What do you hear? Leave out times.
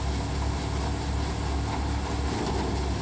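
A tractor engine and the five-fan paddy thresher it powers, running loudly and steadily without change.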